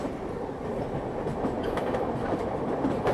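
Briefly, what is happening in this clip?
Train running fast, heard from an open coach doorway: wheels clattering on the rails and wind rush, with a train horn sounding.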